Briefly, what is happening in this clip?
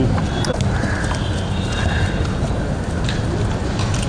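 Outdoor ambience of a children's football game on grass: scattered voices and shouts over a steady low rumble, a few sharp knocks of the ball being kicked.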